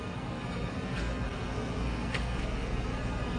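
A steady low hum of background machine noise, with a few faint knife taps on a wooden cutting board as cooked chicken liver is chopped.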